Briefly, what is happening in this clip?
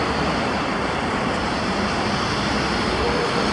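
Boeing 787 Dreamliner's twin jet engines at takeoff power during the takeoff roll: a steady, even rushing drone that holds level throughout.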